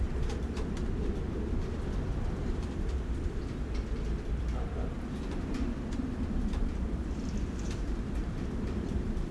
Utena, Lithuania, wind
Strong wind, gusts to 70 km/h. I have found some place to hide my mics...
Utenos rajono savivaldybė, Utenos apskritis, Lietuva, 17 January 2022, ~17:00